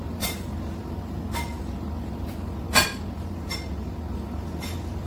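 A spoon clinking against bowls in several light, separate clinks, the sharpest about two and a half seconds in, over a steady low hum.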